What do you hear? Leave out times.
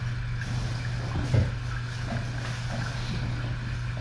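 A steady low electrical or mechanical hum, with scattered light knocks and clicks of objects being handled.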